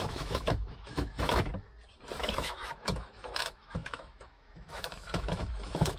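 Hard plastic centre-console trim of a 2003 Toyota Land Cruiser 120 clicking and rattling as it is pried and pulled loose from its clips, with a loud click near the end.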